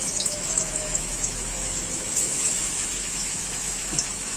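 Chhena (cottage cheese) fritters sizzling in hot oil in a kadai, a steady hiss with a few faint pops.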